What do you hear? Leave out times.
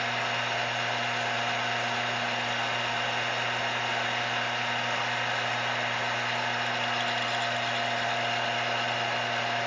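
Engine lathe at 320 rpm, running in reverse while an inverted half-inch high-speed-steel form tool cuts a large undercut in 316 stainless steel lubricated with WD-40. It makes a steady mechanical whine with several held tones.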